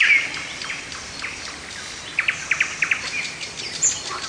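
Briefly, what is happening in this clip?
Several songbirds singing together, a busy mix of varied chirps, short whistled sweeps and fast trills, louder in spells.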